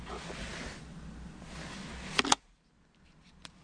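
Steady low background hum with some handling rustle, then a sharp double clunk about two and a half seconds in, after which the outside background cuts off abruptly: a Vauxhall Astra's door being shut. A couple of faint clicks follow in the quiet cabin.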